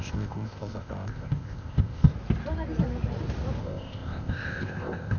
France, Perpignan, on board a bus / a bord d'un bus - On board a bus / A bord d'un bus
On board a bus at the bus stop.
Listen to the signal level rising.
At first, almost no background noise except people's conversations. Then the radio goes up as the driver switches on the ignition (+17 dB), then he turns on the air conditioning and starts driving (+6 dB).
September 2009